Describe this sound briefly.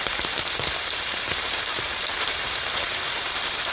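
Steady rain falling on wet pavement, with many close, sharp drop ticks on an umbrella canopy overhead.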